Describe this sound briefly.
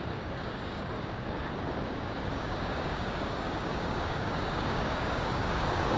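Air rushing over the microphone of a wing-mounted onboard camera on a 4.5 m Valenta Salto H101 RC glider in flight.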